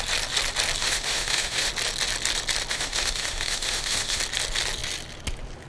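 Ice cubes rattling hard inside a two-piece cocktail shaker, a tin capped with a mixing glass, as a creamy drink is shaken vigorously to make it frothy. The rattle is fast and continuous and stops shortly before the end.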